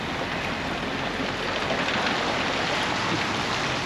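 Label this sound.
outboard motor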